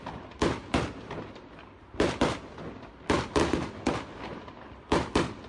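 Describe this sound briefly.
Fireworks display.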